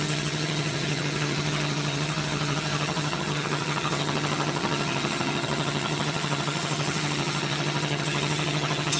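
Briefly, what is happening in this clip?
Twin-shaft scrap metal shredder running with a steady, loud hum.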